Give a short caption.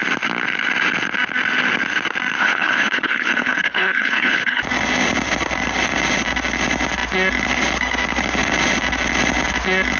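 Spirit box sweeping the FM radio band: a steady rush of static hiss, chopped into rapid fragments as it skips from station to station.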